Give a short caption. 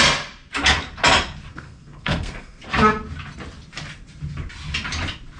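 Irregular clunks and clicks of a shower-chair transfer system's bridge being fitted and latched between the rolling commode chair and the shower base frame.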